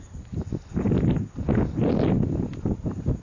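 Steady high-pitched insect chorus, crickets or cicadas, in Florida scrub. Two louder, rough noise swells come about a second and one and a half seconds in.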